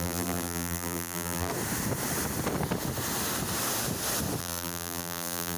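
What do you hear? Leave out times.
High-pressure water released through barrage gates, rushing and churning in a loud, steady roar, with wind buffeting the microphone.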